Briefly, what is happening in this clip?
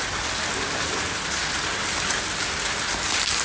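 Plastic wrap on a parcel crinkling as it is handled.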